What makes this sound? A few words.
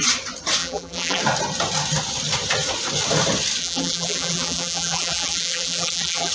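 frying food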